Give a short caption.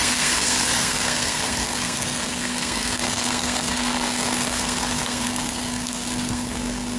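Hot, freshly baked baklava sizzling steadily as cold sugar syrup is poured over it, with a steady low hum underneath.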